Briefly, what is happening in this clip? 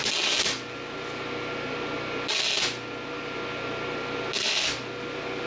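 Arc welder laying tack welds on square steel tubing.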